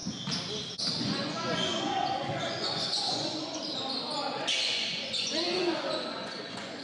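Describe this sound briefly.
Basketball game sounds in a gymnasium: a ball bouncing, sneakers squeaking on the hardwood floor and players calling out, all echoing around the large hall.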